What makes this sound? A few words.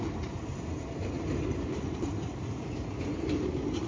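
tram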